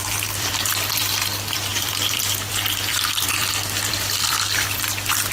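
Filtered water being poured into a slow cooker pot of beef bones and vegetables to fill it up, a faint trickle and splash over a steady low hum.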